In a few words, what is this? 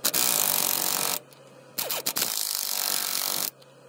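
impact wrench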